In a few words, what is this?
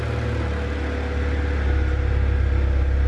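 car engine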